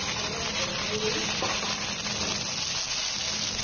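Chopped okra sizzling in hot oil in a metal kadhai, just tipped in: a steady, even hiss.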